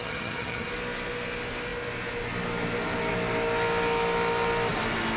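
In-car sound of a NASCAR Cup stock car's V8 engine running at a steady pitch, heard from the onboard camera microphone. The pitch drops slightly about five seconds in.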